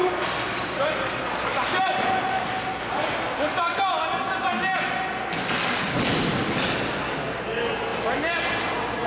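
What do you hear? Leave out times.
Ball hockey play: sharp clacks of sticks on the ball and on each other, and knocks against the boards, with players shouting to each other.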